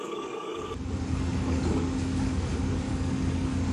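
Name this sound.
RC excavator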